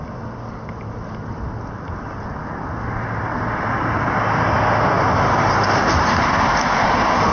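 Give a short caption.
Cars passing on a multi-lane road.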